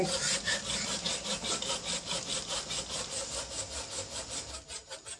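Home-built all-lead-screw 3D printer running a print at 150 mm/s: its stepper motors and lead screws give a steady rasping sound with a quick, even pulse. It drops in level about four and a half seconds in.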